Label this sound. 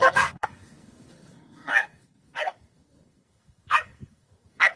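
dog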